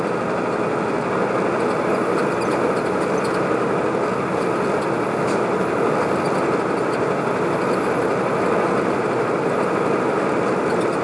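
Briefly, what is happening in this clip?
Steady road noise from inside a truck cruising at highway speed: an even engine drone mixed with tyre noise, holding the same level throughout with no change in speed or load.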